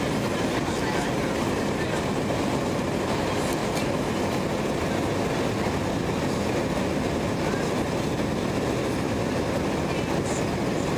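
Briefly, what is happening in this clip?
Cabin noise of an MD-88 jet airliner landing: a loud, steady roar of its rear-mounted engines and rushing air on final approach.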